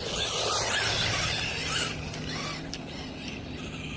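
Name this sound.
RC car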